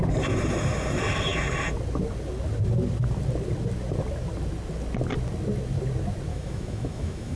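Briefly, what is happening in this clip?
A scuba diver breathing underwater through a regulator.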